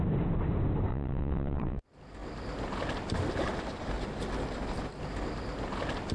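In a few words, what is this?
river water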